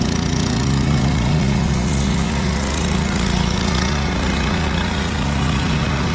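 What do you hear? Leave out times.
Ruris 751KS motor cultivator's small petrol engine running steadily under load as its eight tines churn through garden soil.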